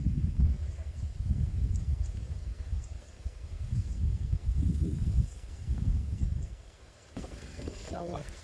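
Wind buffeting the microphone: a gusty low rumble that swells and fades, cutting off abruptly about seven seconds in.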